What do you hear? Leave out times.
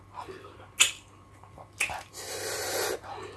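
Close-up eating sounds of fufu and fisherman soup eaten by hand: sharp wet mouth clicks and smacks between chewing.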